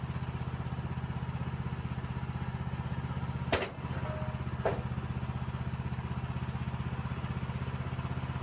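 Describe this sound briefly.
Woodland Mills HM130MAX portable bandsaw mill's engine idling steadily.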